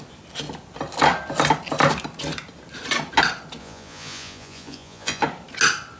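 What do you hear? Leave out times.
A metal utensil clicking and scraping against a dish as aloe vera leaf is cut and its gel scooped out: scattered sharp taps, some with a brief ring, with quiet gaps between them.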